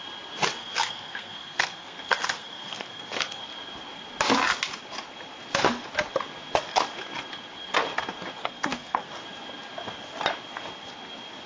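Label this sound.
knife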